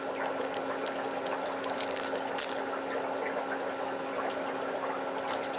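Small plastic baggies of nail spangles crinkling and crackling in short bursts as they are handled, over a steady background hiss and hum.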